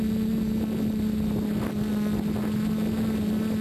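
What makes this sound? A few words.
drone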